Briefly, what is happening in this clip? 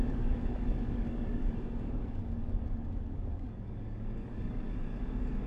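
Ford E350 4x4 van's diesel engine running as the van drives, in spliced sections that cut in and out abruptly, the engine pitch shifting from one section to the next.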